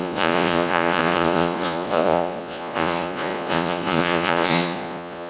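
Irregular metal clicks and clinks of a screwdriver and bit working against a microwave oven's sheet-metal cabinet while its back screws are taken out, some clicks ringing briefly.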